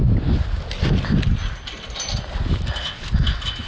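Chain-link farm gate being handled and unchained, with its chain and metal frame rattling amid irregular knocks and footsteps.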